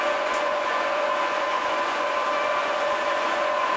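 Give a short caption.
An electric locomotive moving slowly past with its train, giving a steady electric whine made of several held tones over a continuous running noise.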